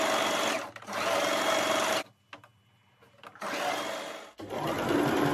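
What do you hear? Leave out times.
Electric sewing machine stitching a seam in stretchy jersey knit, running in spurts.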